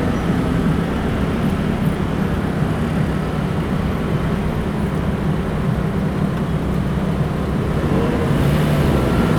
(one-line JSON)
{"title": "Hankou St., Chenggong Township - In front of the convenience store", "date": "2014-09-08 09:28:00", "description": "In front of the convenience store, Traffic Sound\nZoom H2n MS +XY", "latitude": "23.10", "longitude": "121.38", "altitude": "37", "timezone": "Asia/Taipei"}